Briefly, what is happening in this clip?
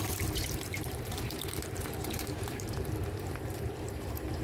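Water splashing and dripping from a plastic mesh basket of live fish held over a tank.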